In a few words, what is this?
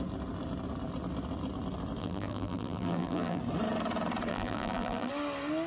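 motorcycle engine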